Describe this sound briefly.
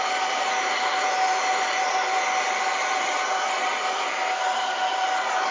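Rozia HC8180 3000-watt handheld hair dryer running steadily: a constant rush of air with a thin steady whine.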